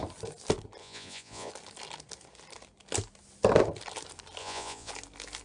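Plastic wrapping crinkling and tearing as a rolled-up Yuxin cube mat is unwrapped by hand, in irregular rustles with louder bursts just after the start and about three and a half seconds in.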